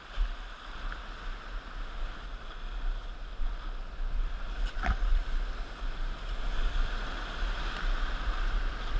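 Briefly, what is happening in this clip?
Whitewater rapids rushing loudly around a kayak running a steep rapid, with splashing at the bow and paddle.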